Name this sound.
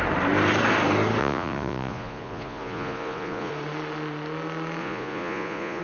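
car engine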